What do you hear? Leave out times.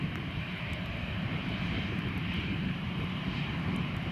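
Airbus A320's twin jet engines at low taxi power.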